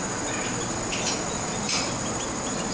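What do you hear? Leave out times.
Insects singing in the background: a steady high-pitched drone, with a few faint ticks.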